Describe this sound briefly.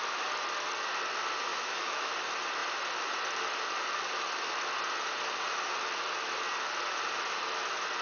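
Steady, unchanging mechanical whirring noise of an 8mm film projector running, with no rhythm or change in level.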